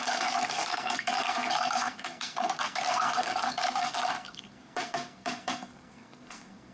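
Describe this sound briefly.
A spoon stirring a drink in an aluminium canteen cup: rapid scraping and clinking against the metal cup.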